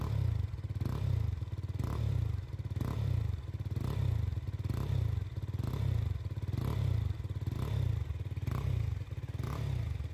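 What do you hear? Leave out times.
KTM RC 200's single-cylinder engine running through a stock KTM RC 390 BS4 full-system exhaust with its dB killer still fitted.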